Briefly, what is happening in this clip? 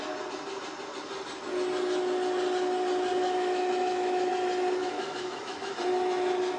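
Sound-equipped model steam locomotive blowing its whistle in four blasts, long, long, short, long: the grade-crossing signal.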